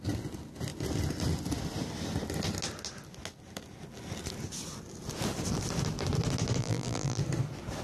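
Folding pocket knife blade cutting along the tape and cardboard of a box, with scattered scrapes and clicks, then a quick run of rapid ticks near the end as the blade is drawn along the seam.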